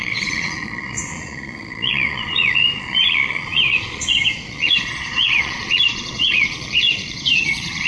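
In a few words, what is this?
animal call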